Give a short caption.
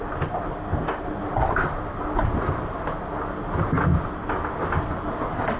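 Plastic clicks and knocks from a condenser tumble dryer's access panel and condenser unit being unlatched and pulled out of the housing.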